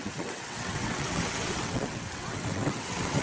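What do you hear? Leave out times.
Steady wind buffeting the microphone, with choppy sea water washing and lapping underneath.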